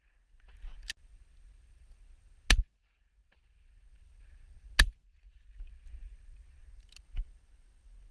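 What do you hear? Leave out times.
Shotgun shots.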